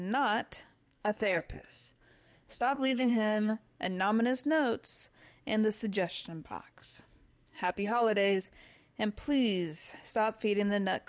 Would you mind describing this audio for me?
Speech > Solo speech
“Elf HR Memo” (comedy / character voice / workplace holiday)
A silly, chaotic holiday office memo from Elf HR. Great for character reads or fun social audio. Attention North Pole staff: Whoever keeps replacing the cocoa powder with glitter—we will find you. HR is also reviewing the unauthorized reindeer karaoke incident. Please remember: Santa is not a therapist. Stop leaving him anonymous notes in the suggestion box. Happy holidays. And please stop feeding the Nutcracker espresso.
elfvoice, holidaycomedy, ministory, script